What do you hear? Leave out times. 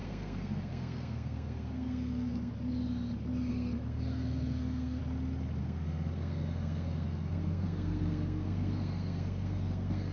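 CAT 302.4D mini excavator's diesel engine running steadily while its hydraulics swing and tilt the tiltrotator bucket and work the dozer blade, the engine note shifting in pitch several times as the load changes.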